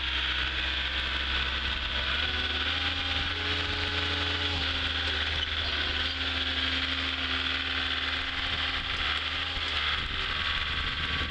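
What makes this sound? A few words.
diesel engine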